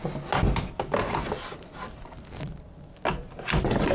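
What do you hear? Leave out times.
Front wheels being pushed and clicked into the frame of an UPPAbaby Vista V2 stroller: an irregular series of sharp plastic and metal clicks and knocks, a few with a dull thud.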